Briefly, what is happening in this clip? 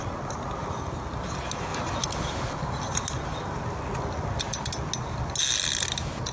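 Orvis Battenkill Large Arbor III fly reel's spool turned by hand, giving four short bursts of rapid ratchet clicking from its drag clicker. Small clicks and knocks of the reel being handled fall between them.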